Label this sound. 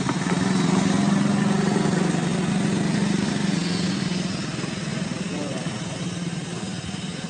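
vehicle engine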